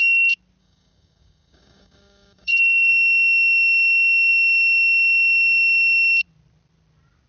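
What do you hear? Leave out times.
Multimeter continuity buzzer beeping as the test probes touch points on the TV's circuit board.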